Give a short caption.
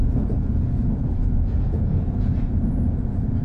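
JR 103 series 3550-subseries resistor-controlled electric train running on the rails: a steady deep hum with a rumbling haze and scattered clicks from the track.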